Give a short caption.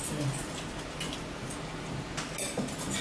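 Mealtime table sounds: forks clicking and scraping on plates, with chewing and mouth noises and scattered sharp clinks.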